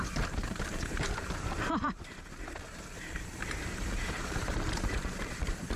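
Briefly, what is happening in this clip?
Mountain bike descending a rough dirt trail.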